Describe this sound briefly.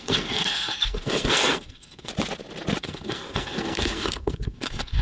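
Cardboard product box being handled and opened: sliding and scraping on a table, with tearing and rustling of cardboard and paper.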